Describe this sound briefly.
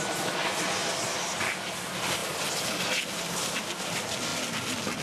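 Heavy truck tire dragged across concrete by a fire hose, a continuous rough scraping rumble with irregular knocks.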